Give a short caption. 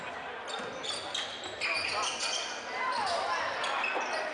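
Basketball game on a hardwood gym floor.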